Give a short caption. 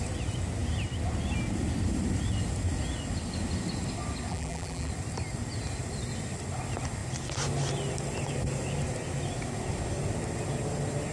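Outdoor evening ambience.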